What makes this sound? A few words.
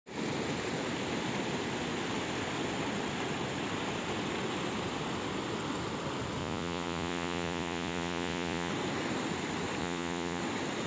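rushing water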